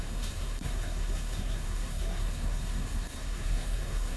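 Steady low engine-like drone running throughout, with a single sharp metallic click about half a second in as a socket wrench is worked on bolts in an engine's bottom end.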